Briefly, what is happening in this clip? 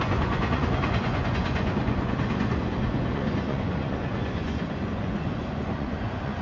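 Double-stack intermodal freight train's well cars rolling past.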